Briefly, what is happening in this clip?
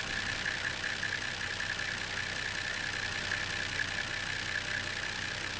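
Nissan Y60 Safari's TD42T turbo diesel, a 4.2-litre straight-six, idling steadily with the hood open, warming up after a cold start in sub-zero temperatures. A steady high-pitched whine sits over the diesel idle.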